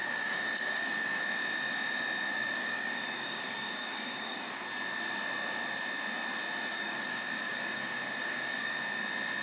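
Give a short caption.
Bombardier TRAXX electric locomotive (E494) standing with its pantograph raised, its auxiliary equipment (cooling fans and converters) running with a steady whine and a strong high tone over fan noise.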